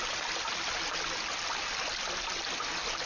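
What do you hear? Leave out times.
Steady, unchanging rain noise: a dense patter of drops with no pauses, serving as the cover sound of a subliminal audio track.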